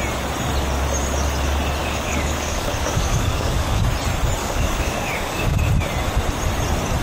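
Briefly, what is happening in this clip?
Light rain falling with a steady hiss while birds call in short, repeated falling chirps.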